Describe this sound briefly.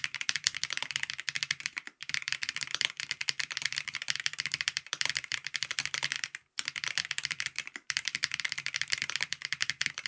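Steady fast typing on a FancyTech Origin 65A mechanical keyboard with Krytox-lubed Geon Black switches, a gasket-mounted POM plate, foam dampening and ABS keycaps.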